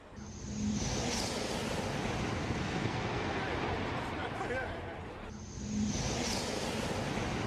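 A maglev train passes at high speed: a sudden, loud rushing noise that begins with a sharp high hiss and holds for several seconds. It happens twice, the second onset about five seconds after the first.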